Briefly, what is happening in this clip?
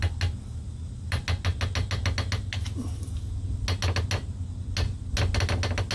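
Side-cutting can opener being cranked around the bottom rim of an aerosol spray can: runs of rapid clicking from the turning gear, with single sharper clicks between.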